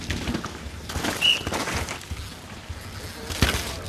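A downhill mountain bike ridden past on a wet, muddy track: irregular clatter and knocks from chain and suspension, with tyres working through the mud. There is a short high chirp about one and a half seconds in, and a sharp knock near the end.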